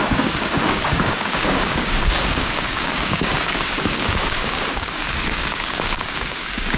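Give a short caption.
Steady rain falling, with many scattered sharper drop strikes.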